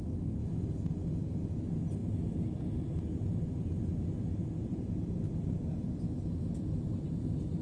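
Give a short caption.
Steady low roar of an airliner's cabin during the climb after takeoff: engine and airflow noise heard from inside the cabin.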